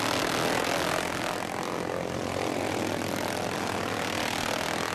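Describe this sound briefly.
Several racing lawn mower engines running hard around a dirt oval.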